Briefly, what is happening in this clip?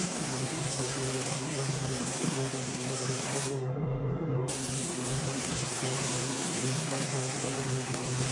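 Gravity-feed air spray gun hissing steadily as it sprays paint onto a car door.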